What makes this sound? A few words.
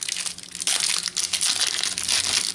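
card pack wrapper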